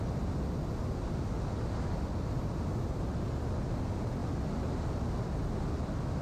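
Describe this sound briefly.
Steady, loud rush of airflow over a camera microphone mounted on a Piper Cherokee's stabilator, mixed with the plane's engine and propeller noise.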